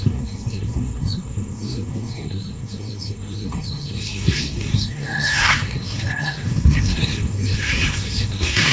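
Wild birds calling faintly: quick high chirps in the first half, then from about halfway short arching calls repeated roughly once a second, over a steady high whine. A couple of brief rustles cut in near the middle and toward the end.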